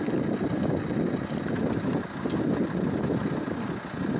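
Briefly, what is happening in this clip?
Mount Etna erupting: a continuous low rumble from lava fountaining and explosive spattering at the summit crater, swelling and easing in waves.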